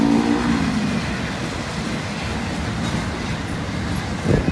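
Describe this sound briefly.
Intermodal freight train's cars rolling past with a steady rumble.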